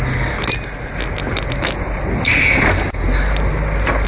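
Livestock truck's engine idling with a steady low hum, with sharp knocks and clanks from the metal cattle trailer and a brief high squeal about two seconds in.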